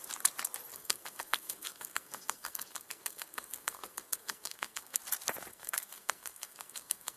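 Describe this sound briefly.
Footsteps on a stony trail: a dense run of sharp, irregular clicks and crunches.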